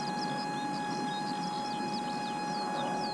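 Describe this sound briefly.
Small birds chirping, many quick short notes, over a steady high-pitched whine and a low hiss.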